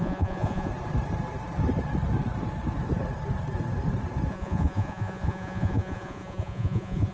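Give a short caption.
Motorcycle engine running while riding along a dirt lane, a steady rumble mixed with road and wind noise.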